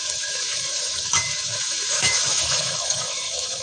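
Curry simmering faintly in a metal kadai, with two sharp metallic clinks about a second apart as the pan is gripped and lifted off the heat.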